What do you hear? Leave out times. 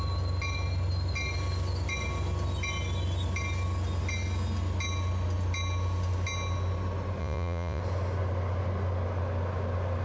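ACE commuter train led by an EMD F40PH-3C diesel locomotive pulling into a station: a steady low diesel drone.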